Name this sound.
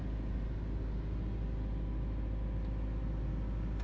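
excavator engine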